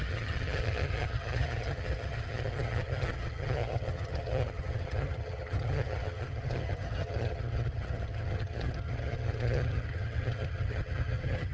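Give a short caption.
Yamaha snowmobile engine running under way, its pitch rising and falling a little with the throttle, under heavy wind rumble on the microphone.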